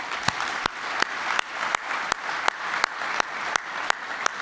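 Audience applauding, with one man's sharp, evenly spaced hand claps about three a second close to the lectern microphones standing out over it.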